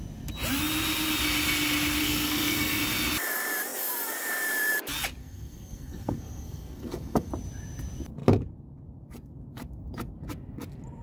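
Cordless drill running for about four and a half seconds, boring through a sailboat's fiberglass deck via the stanchion base's mounting hole, with a steady motor whine that shifts in pitch near the end of the cut. Afterwards a few sharp knocks and clicks as the drill and hardware are handled, the loudest about eight seconds in.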